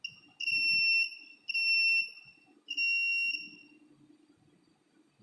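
Small electric buzzer in a hand-wired circuit beeping as a wire is touched to it: a short chirp, then three high-pitched beeps of about half a second each, roughly one a second. Faint handling rustle near the end.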